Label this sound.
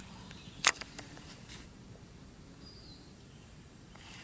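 birdsong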